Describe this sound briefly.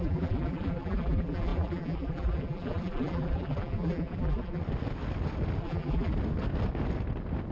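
Wind buffeting the microphone of a camera on a road bike ridden at speed: a loud, steady, deep rush of wind noise.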